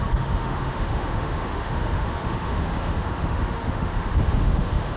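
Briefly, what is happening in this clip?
Steady running noise of a slow-moving vehicle.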